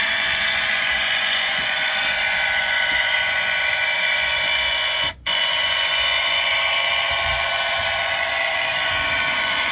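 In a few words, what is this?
model locomotive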